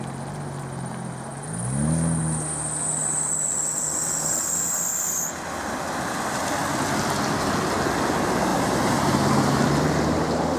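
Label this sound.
train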